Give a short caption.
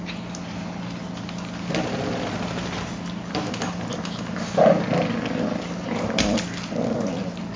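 Shih Tzu puppies play-growling in irregular bursts as they wrestle and tug at a towel, with a few sharp clicks and taps from paws and claws on a hardwood floor. A steady low hum runs underneath.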